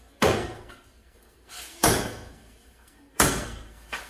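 Three heavy hammer blows on an interior wall being demolished, about a second and a half apart, each with a short ringing tail.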